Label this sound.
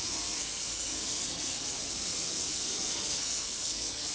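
room noise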